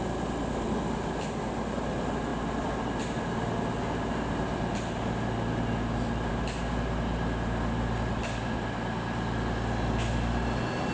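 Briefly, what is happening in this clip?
Class 222 Meridian diesel-electric multiple unit pulling away from a platform, its underfloor Cummins diesel engines running.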